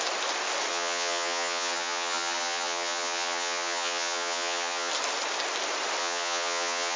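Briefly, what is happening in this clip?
Heavy rain falling steadily, a dense, even hiss of countless drops.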